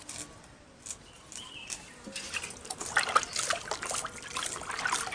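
Knife slicing into a scaled raw fish: faint, wet cutting and scraping clicks, sparse at first and then a busy run of cuts from about halfway through.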